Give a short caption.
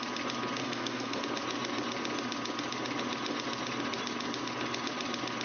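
Metal lathe running while a round-nose tool takes a facing cut across a metal pulley blank.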